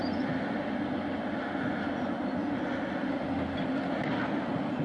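Steady mechanical rumble, with a sharp knock about three and a half seconds in and another about a second later.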